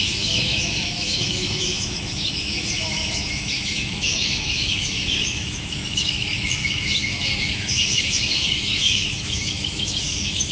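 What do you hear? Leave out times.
Outdoor chorus of insects and birds chirping, a dense high-pitched chirring that swells and fades.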